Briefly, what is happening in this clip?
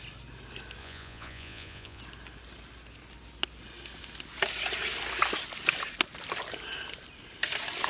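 Wet squelching and slapping of hands mixing chicken legs in a thick marinade in a steel bowl.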